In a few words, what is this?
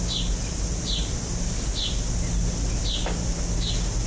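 bird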